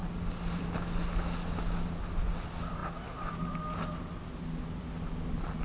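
Outdoor ambience dominated by a low rumble of wind on the microphone, with a steady low hum underneath. A few faint clicks and knocks, the sharpest about four seconds in.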